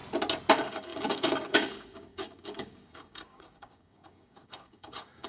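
Steel nuts being threaded by hand onto the bolts holding a snowblower leveling wheel: small metallic clicks and taps as nuts, bolts and the wheel's housing are handled, with a louder run of knocks between about a half and one and a half seconds in.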